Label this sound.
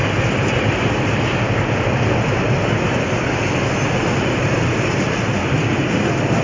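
freight train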